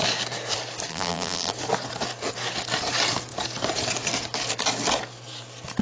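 A cardboard D&D Miniatures booster box being torn open by hand, its packaging crinkling and crackling with many sharp tearing clicks. The noise dies down about four and a half seconds in, leaving a few scattered clicks.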